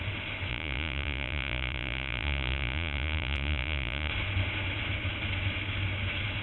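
Motorcycle engine running at a steady cruising speed under a constant rush of wind, a low even drone with hiss over it.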